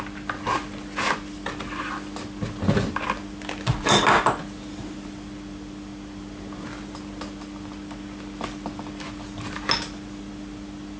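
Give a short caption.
Hand saddle-stitching leather: irregular small rustles and clicks as the awl pierces the leather and the needles and thread are pulled through the stitch holes.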